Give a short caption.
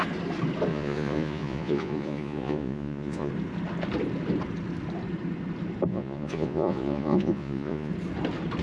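Suzuki outboard motor running steadily, with a constant low hum, wind on the microphone and water noise, and a few sharp clicks and knocks here and there.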